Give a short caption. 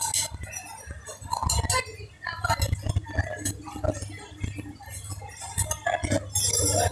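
A chef's knife cutting vegetables held in the hand, making many short, irregular clicks and taps as the blade goes through and the pieces drop into a plastic basket. A low steady hum runs underneath.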